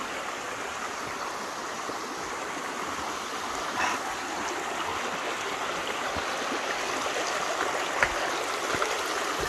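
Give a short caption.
A creek running: a steady rushing of water that grows slowly louder.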